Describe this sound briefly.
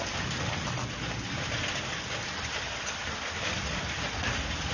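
Steady rain during a tropical thunderstorm.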